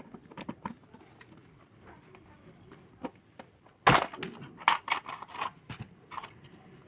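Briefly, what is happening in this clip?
Plastic casing of a rechargeable LED emergency light being handled and taken apart with a screwdriver: scattered clicks, knocks and rustling of plastic parts.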